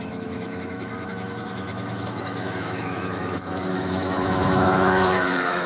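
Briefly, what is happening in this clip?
A hand file scraping along a steel sickle blade held on an anvil.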